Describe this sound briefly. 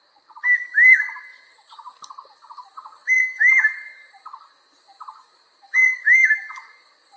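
Two kinds of bird calls at once.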